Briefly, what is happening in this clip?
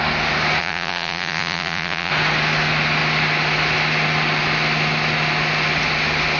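Road noise heard inside a car cruising on a highway: a steady low engine hum under an even rush of tyre and wind noise.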